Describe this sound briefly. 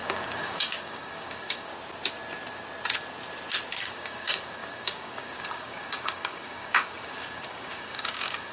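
Scattered, irregular clicks and light metal taps from a hand ratchet being worked on the clutch-cover bolts of a Honda VTX1800 engine, as the bolts are run down.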